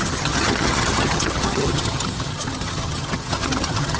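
A large flock of feral pigeons feeding on the ground: a busy patter of wingbeats and scuffling, with some cooing.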